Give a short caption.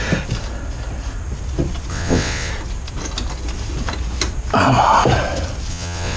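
Scattered sharp clicks and light knocks of wiring and plastic parts being handled in a truck's engine bay.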